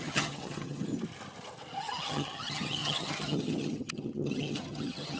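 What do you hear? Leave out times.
Traxxas RC truck's brushless electric motor whining, rising and falling in pitch as it speeds up and slows again and again, with the tyres rattling over loose dirt and gravel.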